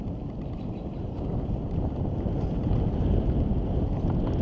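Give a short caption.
Mountain bike riding fast down a dirt trail: wind rushing over the microphone and tyres rolling over the dirt, with scattered clicks and rattles from the bike.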